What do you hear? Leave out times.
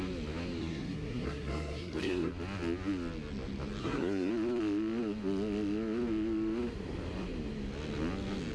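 Motocross dirt bike engines racing, revving up and down continually, the pitch climbing and dropping again and again with throttle and gear changes.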